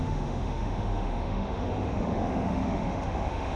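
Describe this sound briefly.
Steady rushing wind noise on the microphone mixed with street traffic on a wet road.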